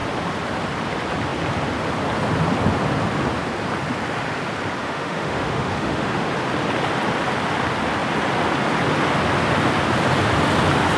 Madeira, Coast below ER101 /Camino dos Poios, Portugal - waves on pebble-beach2
Recorded with a Sound Devices 702 field recorder and a modified Crown - SASS setup incorporating two Sennheiser mkh 20 microphones.
3 September 2011, 17:59